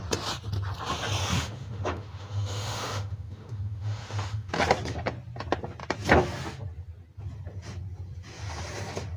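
Bed sheets rustling and swishing as they are pulled off and spread over a mattress, in several separate swishes, with a couple of sharper knocks from handling the bed about halfway through.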